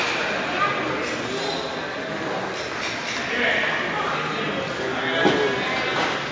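Indistinct background talk of people in a large hall, with a couple of light knocks.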